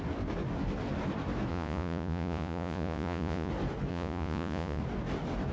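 Loud, heavily distorted, effect-processed logo audio: a dense, steady roar with no clear tones or voices.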